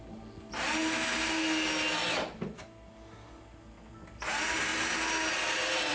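Cordless drill driving screws through a plastic corner bracket into the cabinet side: two runs of nearly two seconds each, the motor spinning up to a steady whine and then stopping.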